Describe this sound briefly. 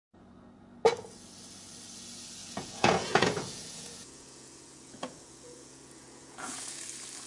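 Chopped onion sizzling in butter in a frying pan, with a utensil stirring and knocking against the pan.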